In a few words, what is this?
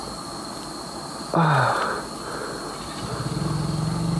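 leaves rustling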